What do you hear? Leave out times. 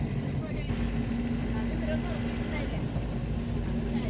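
Steady engine and road noise heard from inside a moving vehicle.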